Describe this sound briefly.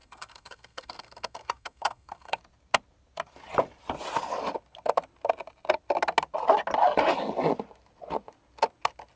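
Scissors snipping through a cardstock hanging file folder: irregular short crisp snips, with the paper rustling as the folder is handled and turned between cuts.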